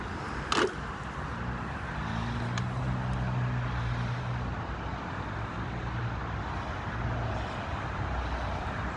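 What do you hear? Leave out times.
Steady road traffic running.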